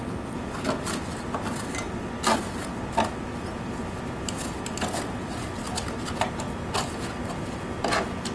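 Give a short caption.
Hand scraper scraping caked, compacted grass clippings off the underside of a mower deck, in irregular strokes with sharp scrapes and clicks.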